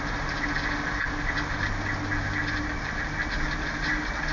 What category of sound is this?
Soundscapes > Nature